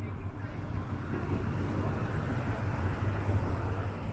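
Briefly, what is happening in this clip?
A city tram passing close by.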